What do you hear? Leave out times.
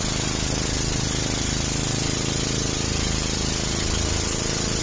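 Engine of a tow boat running steadily at speed while pulling a banana boat, loud and close.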